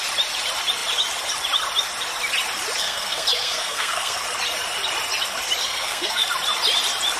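Tropical rainforest ambience: many short bird chirps and whistles, some thin and high, scattered over a dense steady hiss.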